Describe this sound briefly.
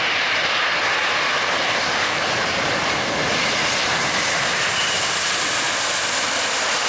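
Boeing 777-200 airliner's twin jet engines running loud and steady through its landing.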